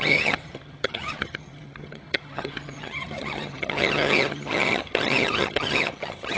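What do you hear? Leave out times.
An Axial Wraith radio-controlled rock crawler's electric motor and gears whining in short bursts that rise and fall in pitch as it climbs over logs, with clicks and knocks of the tyres and chassis against the wood.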